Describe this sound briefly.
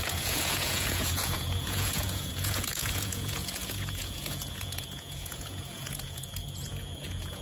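Steady high insect trill.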